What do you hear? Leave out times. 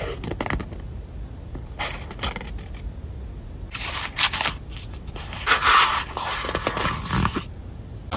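Paper being handled: small printed paper pieces rustle and crackle between the fingers.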